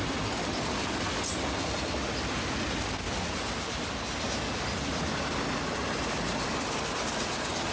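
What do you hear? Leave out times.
Freight train's autorack cars rolling past close by: a steady rumble of steel wheels on rail with scattered sharp clicks and a couple of brief high-pitched wheel squeals.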